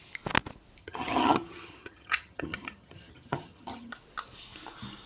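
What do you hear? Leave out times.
Pink slime being dug into and pulled out of a plastic tub by hand. Scattered short, sharp clicks and pops come through, along with soft rubbing of fingers against the slime and the tub.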